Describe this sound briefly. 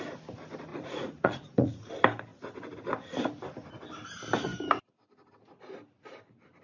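Two-pin marking gauge scratching lines into a pine block, with irregular scraping and sharp ticks as its pins and fence rub and knock against the wood.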